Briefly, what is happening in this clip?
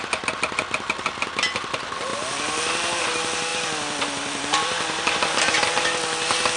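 A small engine-driven power tool running with a fast clattering rattle.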